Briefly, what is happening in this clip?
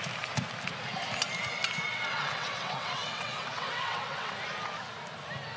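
Badminton rally: sharp cracks of rackets striking the shuttlecock and short squeaks of players' shoes on the court mat, over steady arena crowd noise.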